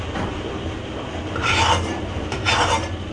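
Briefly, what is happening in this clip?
Four short rasping scrapes of a steel bowl being handled and turned in the hand, over a faint steady hum.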